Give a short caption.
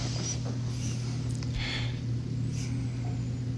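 Steady low hum of background room noise.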